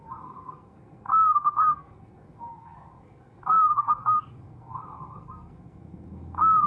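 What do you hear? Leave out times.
Local zebra dove (perkutut) with a small, high voice calling.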